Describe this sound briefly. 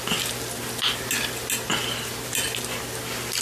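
Close-up sounds of eating: a metal fork clicking and scraping on a plate as soft food is scooped up, and mouth chewing between scoops. A faint steady hum lies underneath.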